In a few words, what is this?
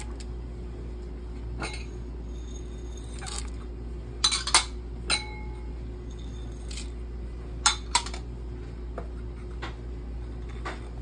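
cooking pot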